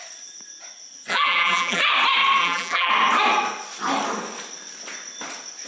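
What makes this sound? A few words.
puppy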